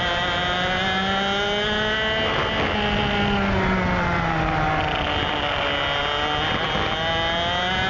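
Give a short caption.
IAME X30 125cc two-stroke kart engine at racing speed. Its pitch climbs.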